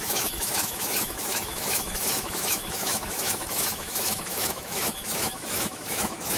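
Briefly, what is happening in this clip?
DEBAO 138S high-speed paper cup forming machine running at about 150 cups a minute.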